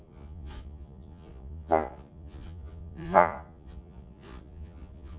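A dog barking twice, short single barks about a second and a half apart.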